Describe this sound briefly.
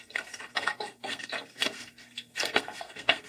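Craftsman 10-inch direct-drive three-wheel bandsaw running, with a fast, irregular clicking rattle over a faint steady motor hum. The owner takes the noise for a noisy bottom guide bearing.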